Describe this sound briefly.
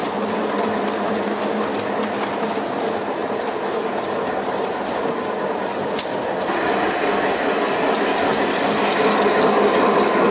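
Gauge 1 model trains running over the track: a steady rolling rattle with quick clicks of the wheels over rail joints.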